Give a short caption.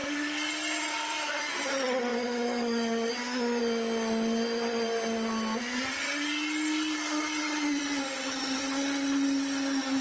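Flexible-shaft concrete poker vibrator running steadily as its needle is worked through freshly poured concrete.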